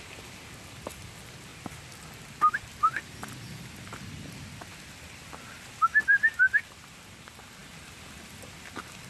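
Short, loud, rising whistled chirps: two about two seconds in, then a quick run of six about three seconds later, over low steady background noise.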